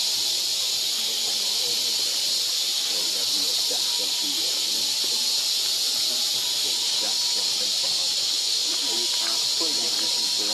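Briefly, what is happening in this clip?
Steady, high-pitched drone of a forest insect chorus, an even hiss with a few held high tones.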